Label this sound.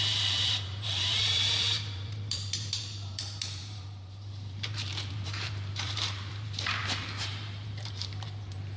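drill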